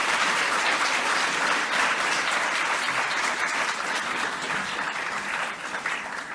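Audience applauding at the close of a conference talk, steady clapping that fades away near the end.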